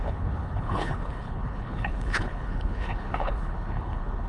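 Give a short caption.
Footsteps on a bark-mulch and leaf-litter path.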